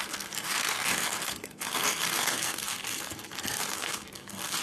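Plastic packaging bag crinkling in short irregular rustles as it is opened and a printed cross-stitch canvas is drawn out of it, with a brief lull a little under two seconds in.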